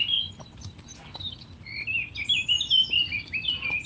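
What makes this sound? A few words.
birds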